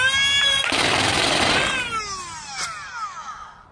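Lepus full-auto flywheel foam-dart blaster: its flywheel motors spool up with a rising whine, then the pusher fires darts in a rapid full-auto burst of about a second, emptying the magazine. The flywheels then spin down with a falling whine. The newly rewired MOSFET setup is working.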